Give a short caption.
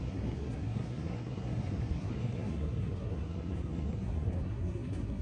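Steady outdoor background noise, an even roar heaviest in the low end.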